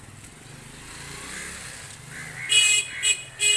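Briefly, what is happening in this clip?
Outdoor yard ambience.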